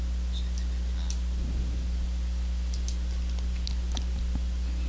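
Computer mouse clicking a few times, unevenly spaced, over a steady low electrical hum.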